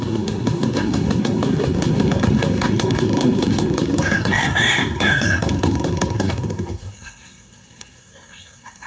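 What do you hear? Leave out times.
Small step-through motorcycle engine getting louder as the bike rides up.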